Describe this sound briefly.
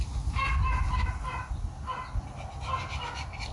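Small dog, a Pomeranian, panting as it trots about, with irregular low thumps.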